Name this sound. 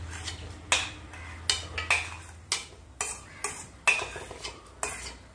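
ladle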